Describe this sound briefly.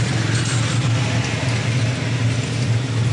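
A steady low rumble with a faint hiss over it, continuous and even.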